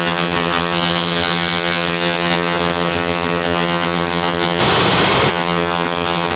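Boeing 777's jet engines at idle thrust as the airliner taxis, a steady rushing noise with a faint high whine on top.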